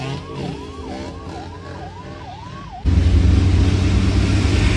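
Ambulance siren sounding a fast up-and-down yelp, about two cycles a second. About three seconds in it cuts off abruptly and gives way to louder road and engine noise of a moving vehicle, with a heavy low rumble and a hiss.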